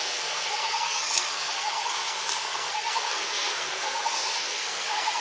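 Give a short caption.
Outdoor forest ambience: birds calling with short, repeated warbling notes and a few brief high chirps over a steady hiss.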